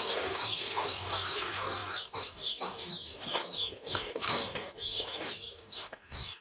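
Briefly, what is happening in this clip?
Water scooped from a trough with a plastic mug and poured over a cow, splashing in bursts, with a few knocks of the mug. Small birds chirp rapidly and without a break throughout.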